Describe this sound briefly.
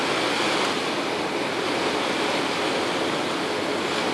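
Steady rushing noise of wind and water passing a moving vessel: an even, unbroken wash.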